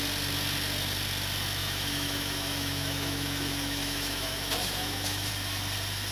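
A running engine or machine gives a steady low mechanical hum, with a couple of faint clicks about five seconds in.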